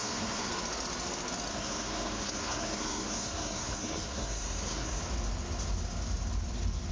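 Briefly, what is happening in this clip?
SEPTA Silverliner electric commuter railcar moving past at very close range, its electrical equipment giving a steady hum over running noise.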